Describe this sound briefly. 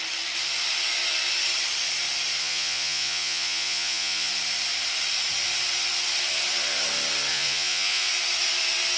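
Handheld power drill running continuously, boring into a pipe as in hot tapping. The whine holds a steady pitch while a lower hum comes and goes as the load on the bit changes.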